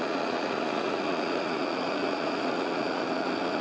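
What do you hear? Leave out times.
Handheld butane torch burning with a steady hiss as it heats a brass heat-set insert on a bolt.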